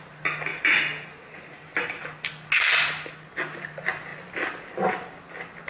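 A person eating close to the microphone: short, irregular chewing and lip-smacking sounds, with a sharp, louder click about two and a half seconds in.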